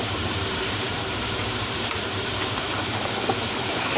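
Chicken cooking in its juices in an aluminium pot over a gas flame: a steady sizzling hiss, with a couple of faint clicks.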